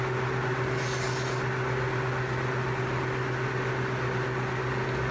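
Small electric desk fan running close by: a steady motor hum with one constant tone. A brief hiss about a second in.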